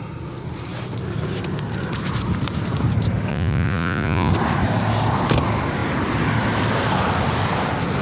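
Freeway traffic passing close by: a steady rush of tyre and engine noise that grows a little louder after the first couple of seconds.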